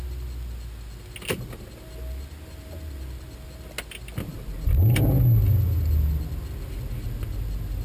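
Porsche Panamera GTS's 4.8-litre V8 being started about four and a half seconds in, with a short rev flare at start-up that settles into a steady idle; the sport exhaust is switched off. A click or two are heard before it fires.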